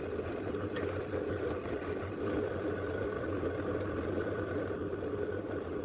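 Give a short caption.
Drill press motor running with a steady hum.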